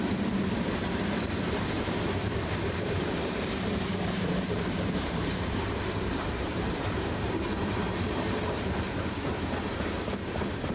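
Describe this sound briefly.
Steel coal cars of a Canadian Pacific freight train rolling past close by: the loud, steady noise of steel wheels running on the rails.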